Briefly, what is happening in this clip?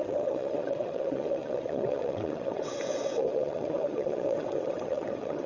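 Scuba diver breathing through a regulator underwater.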